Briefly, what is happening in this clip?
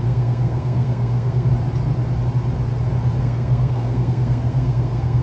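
Steady low mechanical hum of running machinery, with a few faint clicks.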